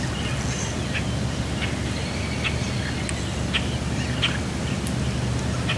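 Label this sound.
bird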